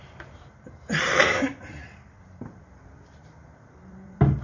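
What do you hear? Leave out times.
Knocks and clatter from a plastic fluid bucket and funnel being handled.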